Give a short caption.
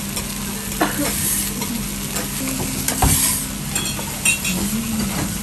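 Okonomiyaki sizzling on a hot teppan griddle, with a metal spatula scraping and clacking against the steel several times as it cuts through the pancake.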